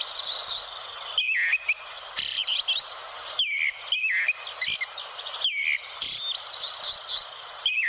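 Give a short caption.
Orange-headed thrush singing.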